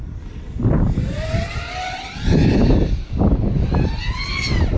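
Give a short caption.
FPV quadcopter's brushless motors whining, the pitch rising and falling again and again with the throttle, over wind rumble on the drone's onboard camera microphone.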